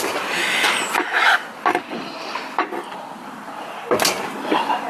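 Chef's knife knocking against a wooden cutting board: about five sharp, separate knocks roughly a second apart while roasted vegetables are cut and moved.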